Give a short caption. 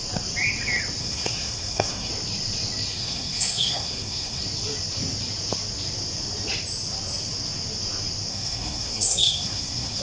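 A steady, high insect chorus over forest.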